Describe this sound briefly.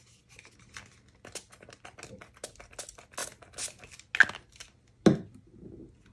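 A small sponge loaded with Distress Oxide ink rubbed and dabbed onto white cardstock, a scratchy rubbing in a few short stretches.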